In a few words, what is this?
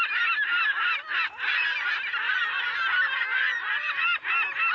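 geese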